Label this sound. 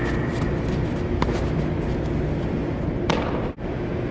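baseball bat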